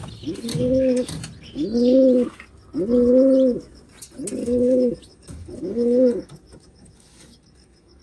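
Domestic pigeon cooing: six low, drawn-out coos repeated about once a second, then it stops.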